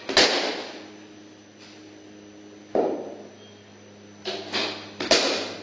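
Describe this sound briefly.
Cricket bat striking balls in a practice net.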